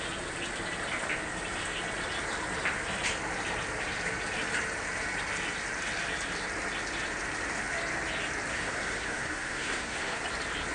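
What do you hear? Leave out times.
Steady rush and splash of water circulating through saltwater aquarium tanks, with a few faint clicks.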